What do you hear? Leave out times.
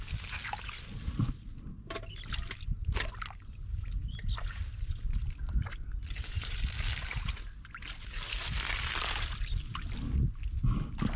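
Hands and feet working in shallow muddy water, sloshing and splashing unevenly as the mud is groped through for fish, with a few sharp knocks.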